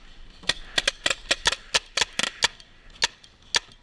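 Paintball markers firing: about a dozen sharp pops in quick, uneven volleys, thickest in the first three seconds and then sparser.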